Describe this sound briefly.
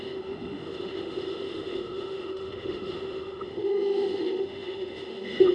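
African elephants drinking at a waterhole: water splashing and trickling as trunks dip in and spray, with a few short sharp splashes or knocks, over a steady low hum.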